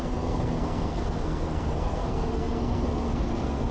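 Benelli TRK 502X's parallel-twin engine running steadily while riding, under a loud, even rumble of wind on the microphone.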